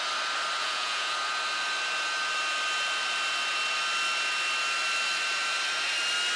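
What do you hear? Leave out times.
Boeing B-52 Stratofortress's eight military JT3-family jet engines running at taxi power: a loud, steady jet whine as the bomber rolls past.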